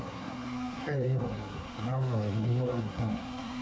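A man speaking into a microphone in short phrases with pauses between them, over a steady low hum.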